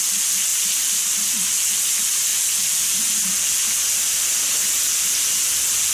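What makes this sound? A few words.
rain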